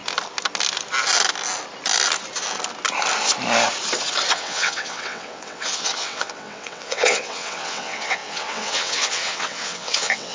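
Gloved hands working an ignition coil and its clip loose on a Ford V10 engine: scattered rustling, scraping and small plastic clicks, with one sharp click about seven seconds in, the loudest sound.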